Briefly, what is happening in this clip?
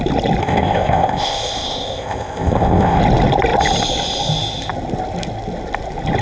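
Scuba diver breathing through a regulator underwater.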